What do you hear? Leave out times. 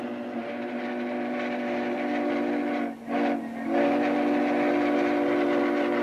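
Norfolk & Western 611's chime steam whistle, several tones sounding together, blown in long blasts with short ones between.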